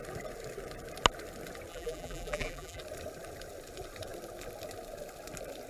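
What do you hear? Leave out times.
Muffled underwater sound through a camera's waterproof housing.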